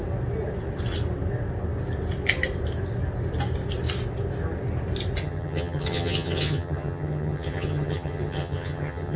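Kitchen knife cutting into a peeled ripe pineapple: faint, short, irregular slicing strokes, over a steady low hum.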